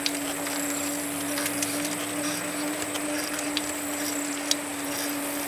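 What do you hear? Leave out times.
Steady whine of a small motor moving along a paved trail.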